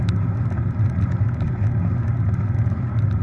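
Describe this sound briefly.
Mountain bike rolling along a concrete path: a steady rumble of tyre and wind noise on the bike-mounted camera.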